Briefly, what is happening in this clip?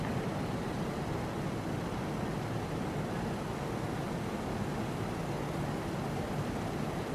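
Steady, even rushing noise that never changes in loudness, with no separate knocks or footfalls standing out.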